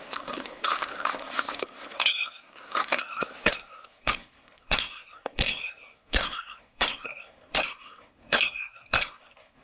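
A rapid string of handgun shots at steel targets, about eleven shots a little over half a second apart, each followed by the bright ring of the struck steel plate.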